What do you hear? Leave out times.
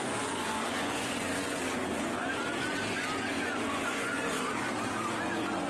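Several modified race cars running laps on a dirt oval. Their engines overlap and rise and fall in pitch continuously as the cars accelerate and pass.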